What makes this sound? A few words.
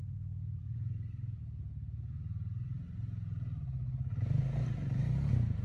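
dirt bike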